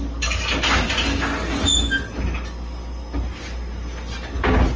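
An oven being loaded with a baking tray: a few knocks and clicks from the door and tray, then a heavy thump about four and a half seconds in as the oven door shuts.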